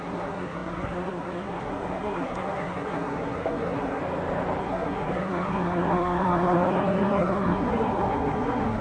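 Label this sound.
engine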